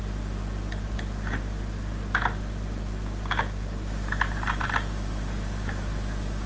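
Computer keyboard keys tapped one by one, with a quick run of taps about four seconds in, as a number is typed in. Some of the clicks may be mouse clicks. A steady low hum runs underneath.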